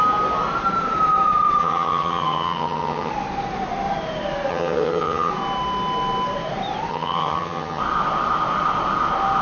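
A siren-like wailing tone. It falls slowly in pitch for about four seconds, then climbs back up within a second and holds steady near the end, with fainter steady and on-off tones underneath.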